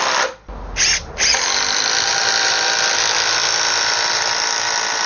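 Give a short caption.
Makita TD173D 18 V cordless impact driver hammering as it drives long timber screws into a timber beam.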